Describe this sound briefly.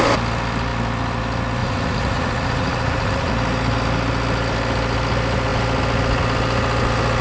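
Diesel engine of a crawler dozer running steadily as it pushes and levels dirt with its blade.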